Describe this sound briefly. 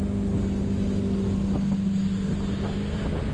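Volvo Penta 5.7 GXi V8 inboard engine starting on the key and idling, on a test run after a thermostat replacement to cure overheating.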